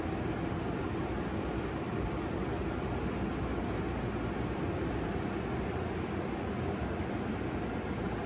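Car wash tunnel dryer blowers running: a loud, steady rush of air with no change in level.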